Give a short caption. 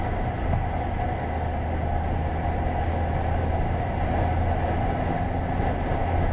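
A Yamaha FJR1300's inline-four engine runs at cruising revs, its pitch rising and falling slightly with the throttle. Over it sits a steady low wind rumble on the action camera's microphone.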